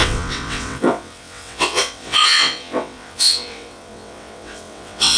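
Several short clinks and taps of glass spice jars and kitchenware against a stainless steel mixer bowl as spices are added, a few of them with a brief high ring.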